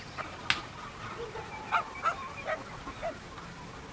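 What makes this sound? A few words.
rooster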